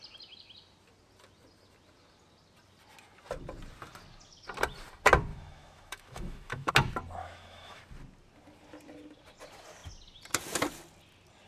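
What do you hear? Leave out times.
A bird sings a short falling phrase.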